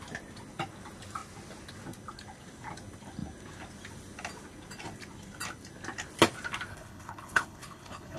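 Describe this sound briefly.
Small clicks and taps of fingers scooping rice against steel plates during a meal eaten by hand.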